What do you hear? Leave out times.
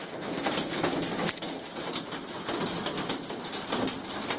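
Steady rain pattering, with irregular knocks and scuffs from people climbing across wooden beams and handling the camera.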